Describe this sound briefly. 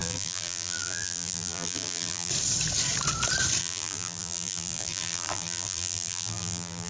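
Soaked slabs of charcoal ash being squeezed and crumbled by hand in a plastic tub of water: wet, gritty crunching with sloshing and splashing, in many short strokes.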